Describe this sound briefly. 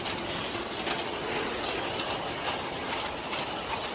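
Vegetable processing-line machinery running.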